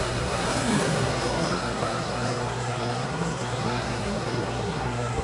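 Small RC foam airplane's motor and propeller whining in flight, the pitch rising and falling as the throttle changes, over a steady low hum.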